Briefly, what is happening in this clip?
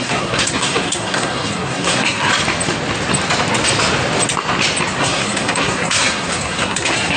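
Hercules-built Economy stationary gas engine running, its open crank and rods clattering with a steady run of sharp clicks and knocks.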